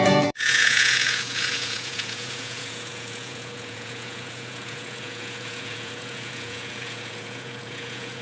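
Dry tapioca pearls being handled, a soft granular hiss that is loudest about half a second in and then settles to a steady faint hiss, over a steady low hum.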